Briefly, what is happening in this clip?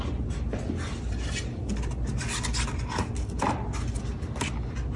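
Plastic engine-bay cover and rubber hose being handled and pulled loose by hand: rubbing and scraping with scattered sharp plastic clicks and knocks.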